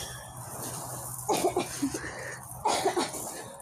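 A boy coughing in two short fits, the first about one and a half seconds in, the second about three seconds in.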